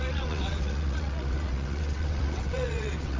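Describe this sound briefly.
Vehicle engine running steadily, heard from inside the cab while driving on a rough dirt road.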